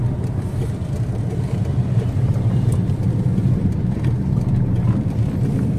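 Car engine and tyre rumble heard from inside the cabin as the car moves along, a steady low hum. It cuts off abruptly near the end.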